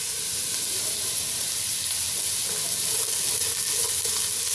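Chopped green beans, carrot, capsicum and garlic sizzling in hot sunflower oil in a non-stick pan on a high flame. In the second half a spatula stirs them with faint scraping ticks.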